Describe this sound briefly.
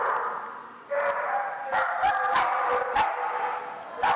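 Small dogs barking over and over, in bouts that start suddenly and trail off, with sharp clicks in between.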